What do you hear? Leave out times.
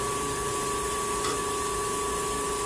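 Steady low hum with two faint constant tones and an even hiss, with no distinct sound event: background room tone.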